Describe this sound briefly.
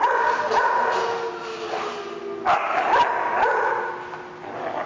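Two dogs, a husky-type dog and a blue merle dog, barking and vocalizing while play-fighting.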